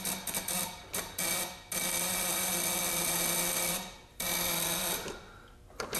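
Trembler (buzz) ignition coil on a 1901 Curved Dash Oldsmobile buzzing. It stutters on and off for the first two seconds, then buzzes steadily, dropping out briefly about four seconds in and again near the end. A poor electrical connection is making it cut in and out.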